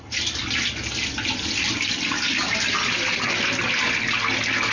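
A clear liquid pouring in a steady stream from a plastic jerry can into a large aluminium pot and splashing into the herbal paste inside. The pouring starts suddenly just after the beginning and keeps up a constant splashing hiss.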